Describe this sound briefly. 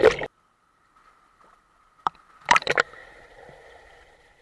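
Water rushing and sloshing around a rider on a water slide, picked up by a GoPro riding along.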